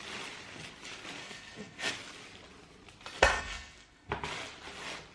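A pair of trainers and their cardboard shoebox being handled during an unboxing: rustling, then a few short knocks, the loudest a thump about three seconds in.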